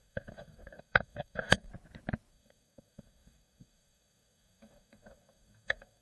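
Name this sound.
handling noise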